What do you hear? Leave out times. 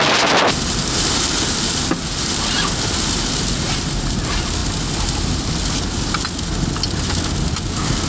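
Strong wind blowing on the microphone: a deep rumble under a crackling hiss with scattered sharp ticks.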